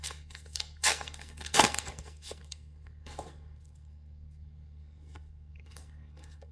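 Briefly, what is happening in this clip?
A Star Wars: Unlimited booster pack wrapper being torn open by hand.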